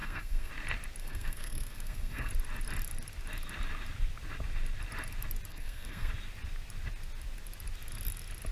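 Wind buffeting the camera's microphone in a steady low rumble, with irregular hissy scraping sounds over it.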